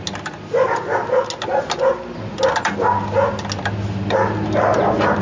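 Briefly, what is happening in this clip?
A dog barking over and over in quick runs of short barks with pauses between them.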